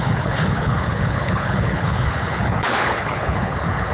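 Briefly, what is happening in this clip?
Correfoc pyrotechnics.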